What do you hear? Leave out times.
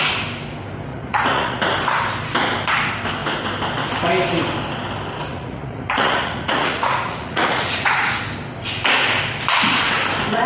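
Table tennis rally: the celluloid/plastic ball clicking off paddles and the table again and again in quick, uneven succession, with short shouts of voices between points.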